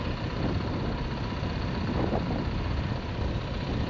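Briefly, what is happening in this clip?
Single-cylinder four-stroke engine of a 2018 KTM 500 EXC-F dirt bike running while riding.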